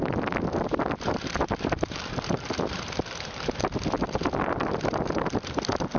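Wind buffeting the microphone and bicycle tyres running over a rough dirt track, with many quick irregular knocks and rattles as the bike and camera jolt over bumps.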